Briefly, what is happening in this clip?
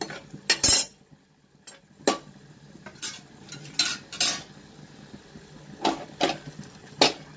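Metal ladle scraping and clinking against an aluminium pressure-cooker pan as thick rose apple jam is stirred while it cooks down to thicken.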